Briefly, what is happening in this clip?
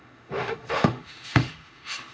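Hard 3D-printed plastic fan housing being handled and fitted together: scattered sharp clicks and knocks with bouts of scraping and rubbing of plastic on plastic.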